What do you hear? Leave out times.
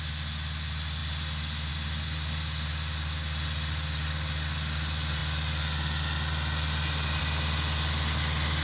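Deutz-Fahr DX 3.75 tractor's diesel engine running steadily under load while driving a side-mounted mower through hay, getting gradually louder as the tractor comes closer.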